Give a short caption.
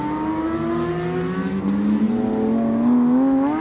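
Porsche sports cars accelerating hard away one after another. Each engine note climbs steeply through the revs and drops sharply at every upshift.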